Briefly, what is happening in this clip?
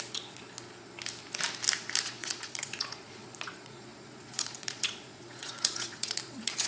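Candy wrapper being crinkled and pulled open by hand: a run of irregular crackles.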